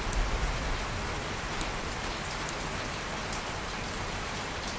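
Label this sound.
noise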